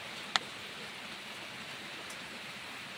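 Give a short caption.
Steady rain falling, an even hiss throughout.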